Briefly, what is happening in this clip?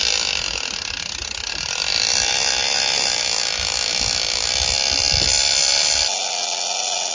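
Ratchet clicker of a large overhead game-fishing reel buzzing steadily as line is pulled off the spool by the bait being kayaked out, its pitch wavering with the pull.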